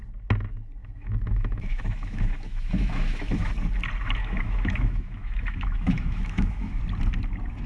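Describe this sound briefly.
Wind buffeting the microphone of a camera mounted on a Musto Skiff sailing dinghy, with water rushing past the hull. Several loud bursts of spray and splashing.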